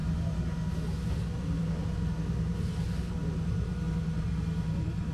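Drift car's engine idling steadily, a constant low hum with no revving.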